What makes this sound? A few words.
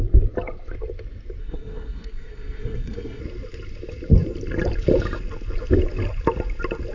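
underwater water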